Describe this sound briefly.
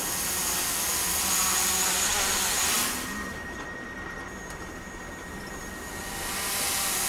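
Road noise and wind rush from a pickup truck driving along a road, heard from the open truck bed.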